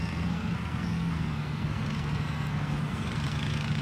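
A steady low engine drone holding one pitch, dipping slightly about one and a half seconds in, over a constant outdoor hiss.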